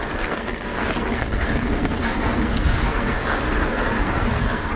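Mountain bike riding up a dirt trail: a steady rolling noise of the tyres on dirt and gravel, with a few small clicks and rattles.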